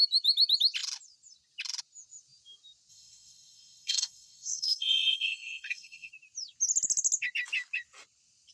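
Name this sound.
songbird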